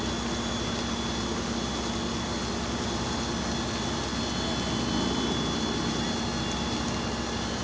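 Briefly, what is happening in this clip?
Fire engine's diesel engine and pump running steadily under load, supplying a charged hose line and a master stream: a constant loud drone with a thin, steady high whine over it.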